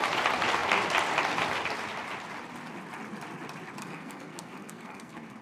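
Audience applauding, loudest over the first couple of seconds and then slowly dying away.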